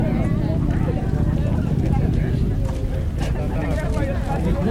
People hanging around a ice cream stand at Nallikari beach during the first proper summer weekend of 2020. Zoom H5 with default X/Y module.
Pohjois-Pohjanmaa, Manner-Suomi, Suomi, 24 May 2020